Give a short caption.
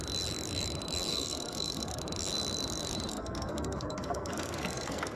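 Fishing reel's drag buzzing as a hooked mandarin fish pulls line off, in several runs broken by short pauses, over a steady low rush.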